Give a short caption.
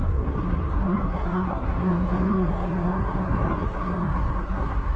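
Steady riding noise from a Rad Runner Plus e-bike on a paved path: wind rumbling on the microphone and tyres rolling, with a steady low hum throughout.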